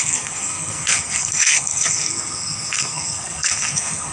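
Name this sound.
footsteps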